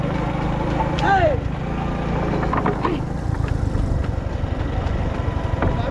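Steady low rumble of a motor vehicle's engine running as it follows a bull-drawn race cart, with one falling shouted call about half a second in.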